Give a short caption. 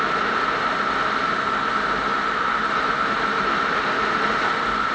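A vehicle cruising steadily on a paved highway: even road and engine noise with a steady high-pitched whine over it.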